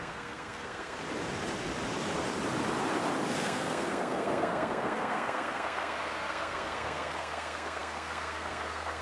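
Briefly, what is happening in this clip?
Ocean surf breaking and washing up a pebble beach, rising and falling in slow swells.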